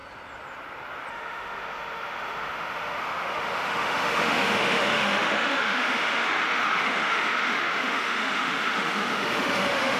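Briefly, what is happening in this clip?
Passenger train of red coaches rolling past close by on electrified line.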